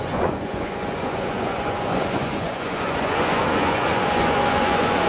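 Aircraft engine running: a steady rushing noise with a single steady whine on it, growing louder from about three seconds in.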